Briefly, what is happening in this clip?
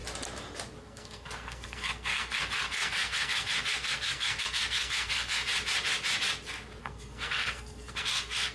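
Wooden handle end being sanded against a sanding sponge to round it off: fast, even rubbing strokes in two long spells with a short pause between.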